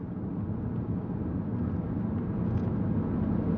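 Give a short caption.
In-cabin road noise of a car driving on a motorway.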